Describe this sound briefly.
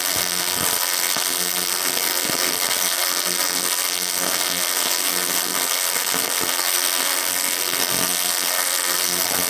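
AC TIG welding arc on aluminum, from an HTP Invertig 221, giving a steady high buzz as a continuous bead is run.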